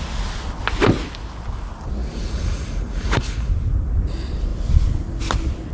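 Golf iron striking the ball three times, each a single sharp click, about two seconds apart; the first strike is the loudest.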